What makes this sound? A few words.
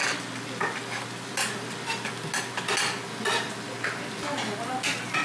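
frying food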